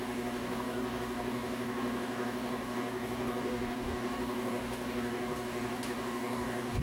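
Steady mechanical hum of a machine running in the workshop. A couple of low thumps come about six and a half seconds in.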